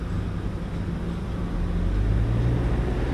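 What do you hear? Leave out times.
Street traffic with a double-decker bus engine idling.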